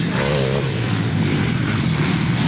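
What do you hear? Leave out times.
Several motocross bikes racing one after another on a dirt track, engines revving up and down continuously with overlapping rises and falls in pitch as riders accelerate and shift.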